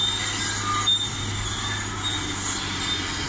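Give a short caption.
Caterpillar hydraulic excavator travelling on its steel crawler tracks: a steady low diesel drone under high metallic squeaks from the track undercarriage.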